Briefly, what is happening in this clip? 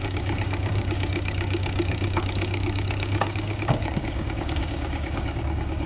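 Vintage Ruston Bucyrus 19-RB cable-operated excavator at work: its engine runs with a steady low hum, broken by occasional clanks and knocks from the machinery and bucket.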